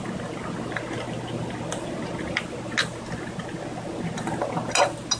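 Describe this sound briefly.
Egyptian Mau cats crunching dry cat kibble from a bowl: sparse sharp crunching clicks.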